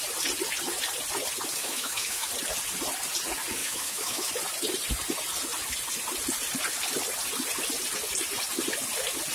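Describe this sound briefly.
Small waterfall: a thin curtain of water falling off a rock ledge into a shallow pool, splashing steadily. It is a high, even wash of sound dotted with many small drop splashes.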